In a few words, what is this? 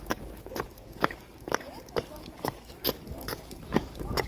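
footsteps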